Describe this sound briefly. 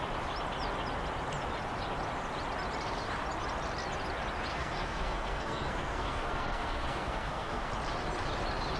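Black 5 two-cylinder 4-6-0 steam locomotive running slowly into the station: a steady low rumble with a few louder knocks.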